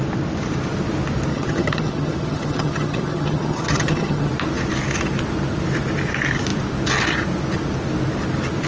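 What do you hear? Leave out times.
Small metal spatula scraping pressed makeup powder out of a compact in irregular short scratches, with a few sharp clicks.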